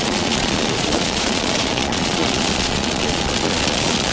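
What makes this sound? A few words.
rain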